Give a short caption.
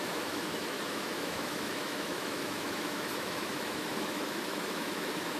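Steady, even hiss of workshop background noise, with no distinct events.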